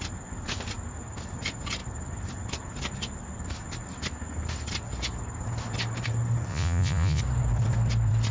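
Pitchfork tines scraping and scratching through loose soil and compost, with scattered sharp ticks as the tines catch. A low rumble swells from about five and a half seconds in and is loudest near the end.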